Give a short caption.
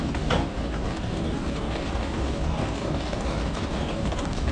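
A fishing boat's engine running steadily under way.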